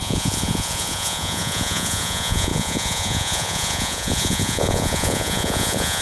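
Harness-slung petrol weed eater (brushcutter) running steadily at high revs while mowing weeds in the vineyard row, with a few brief louder moments.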